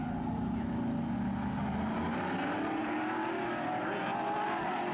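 A pack of pro stock race cars' V8 engines running hard at speed. Their engine notes rise as the cars accelerate, through the second half.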